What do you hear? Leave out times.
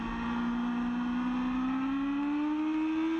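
2005 Yamaha R6's 600 cc inline-four engine heard on board as the bike pulls away and accelerates.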